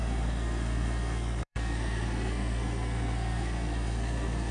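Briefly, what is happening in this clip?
Compact tractor's engine running steadily, heard from the driver's seat as a loud, even low hum.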